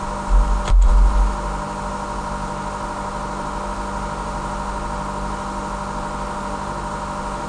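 Two dull, low thumps about half a second apart, the second and louder one with a sharp click, over a steady low hum: a snooker ball, the yellow, dropping into a pocket.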